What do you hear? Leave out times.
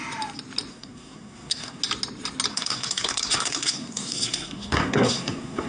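Irregular metallic clinks, clicks and short scrapes of chainsaw parts and hand tools being handled while a Stihl MS462 is dismantled and its cylinder is worked off the piston.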